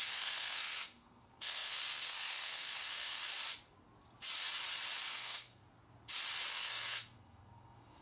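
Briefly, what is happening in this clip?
Air rushing out of an off-road trailer tyre through a trail deflator with the valve core removed.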